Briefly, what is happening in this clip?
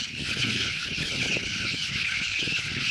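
A crested tern colony calling: a dense, unbroken chorus of many overlapping calls.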